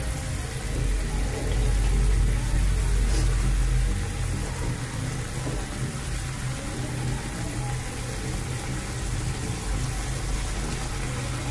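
Spiced yogurt gravy boiling in a pan over a gas flame: a steady bubbling sizzle.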